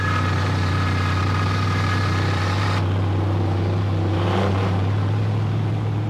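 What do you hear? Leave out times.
Vehicle engine running steadily under the scene.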